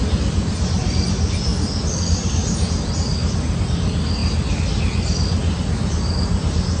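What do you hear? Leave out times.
Insects chirping.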